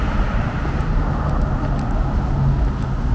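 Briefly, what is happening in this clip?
A road vehicle's engine accelerating.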